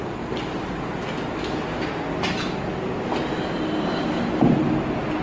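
A steady low rumble of a passing heavy vehicle or train, with a sharp knock about four and a half seconds in and a smaller one near the end.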